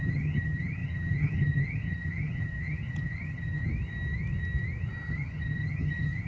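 A high, steady tone broken by a quick rising chirp about three times a second, repeating evenly, over a loud, gusting low rumble typical of wind on the microphone.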